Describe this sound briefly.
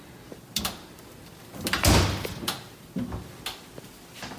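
Side-by-side refrigerator doors being opened and shut: a few thumps with rustling handling noise between.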